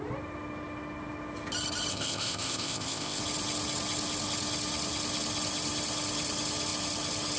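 Metal lathe spindle spinning up with a rising whine that settles into a steady running tone over a constant hum. About one and a half seconds in, a boring bar starts cutting inside the bore of a spinning metal ring, a steady hiss that is the loudest sound.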